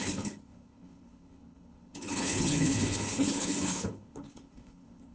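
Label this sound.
sewing machine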